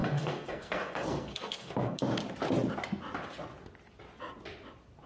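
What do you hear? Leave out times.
Golden retriever scrambling across a tile floor.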